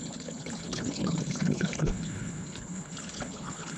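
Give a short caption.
Engine coolant poured from a plastic jug into an empty plastic water bottle, a steady trickling stream.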